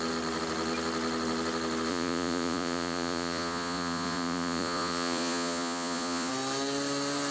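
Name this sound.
model airplane engine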